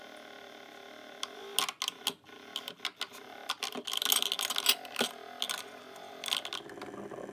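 Mini beauty-blender washing machine's small electric motor running with a steady hum, churning soapy water around a makeup brush. A string of sharp clicks and knocks comes in the middle.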